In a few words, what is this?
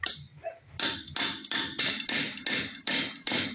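bearing fitting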